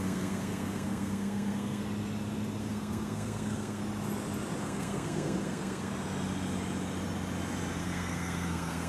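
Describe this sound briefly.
Street traffic.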